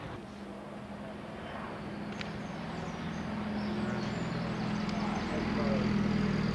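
Engines of vintage lorries and vans running as they drive past, a steady low engine note that grows louder as they approach.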